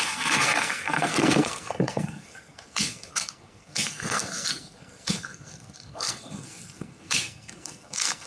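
A short-handled digging tool chopping into soil and the base of a bamboo shoot to cut it free. A couple of seconds of rustling and scraping in dry leaf litter come first, then sharp strikes about once a second.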